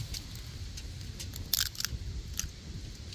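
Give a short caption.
Aluminium foil crinkling in sharp crackles and taps while an egg is cracked open onto it, over a steady low rumble of wind on the microphone.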